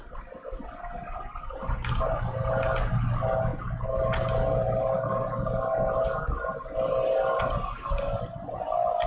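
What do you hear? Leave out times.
A steady droning hum with several held tones, overlaid by scattered light clicks from working at a computer with a pen tablet and keyboard.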